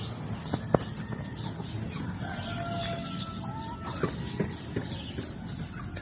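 Young gamefowl chickens; one gives a drawn-out call of about a second and a half that steps up in pitch near its end. A few sharp clicks sound about half a second in and again near the end.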